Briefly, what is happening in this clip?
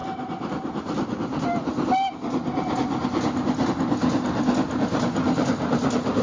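Steam train passing.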